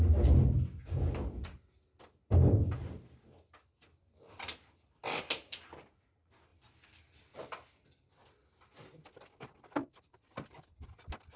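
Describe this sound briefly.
PVC conduit pipes being handled and worked into place: scattered knocks, clicks and plastic rubbing.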